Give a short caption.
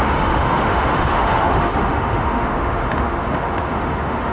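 Road traffic noise from the Nagasaki Expressway viaduct overhead and the road beneath it: a steady rush of passing vehicles that swells now and then, with no chime playing.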